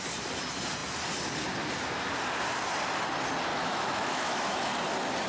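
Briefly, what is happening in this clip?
Container wagons of a freight train rolling past, a steady continuous noise of steel wheels on the rails.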